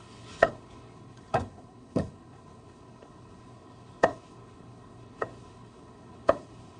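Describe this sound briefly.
Chef's knife slicing an apple into wedges on a wooden cutting board.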